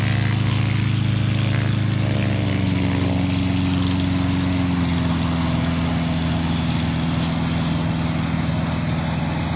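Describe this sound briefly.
Storch SL-2 ultralight aircraft's piston engine and propeller running as it taxis away.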